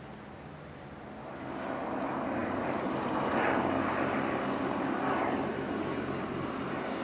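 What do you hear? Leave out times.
Agusta A109E Power twin-turbine helicopter on the ground spooling up.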